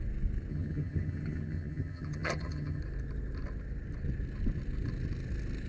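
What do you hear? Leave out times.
Brush truck driving, heard from its rear bed.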